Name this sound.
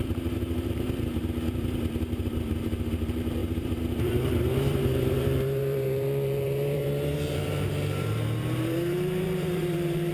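snowmobile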